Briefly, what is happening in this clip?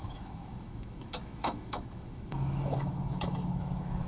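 Metal hand tools clinking and tapping: a few sharp clicks.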